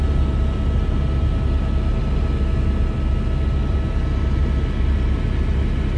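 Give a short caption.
Helicopter in flight, heard from inside the cabin.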